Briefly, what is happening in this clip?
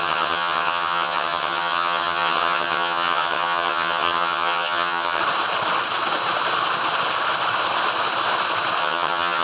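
Tubewell pump discharge: water gushing steadily from the outlet pipe into a concrete tank, a constant rushing sound.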